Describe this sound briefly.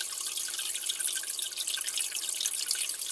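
Steady trickling and splashing of aquarium water, with a constant patter of small drips.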